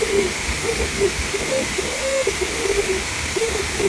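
A pigeon cooing faintly outside, a continuous run of soft, low, rounded coos.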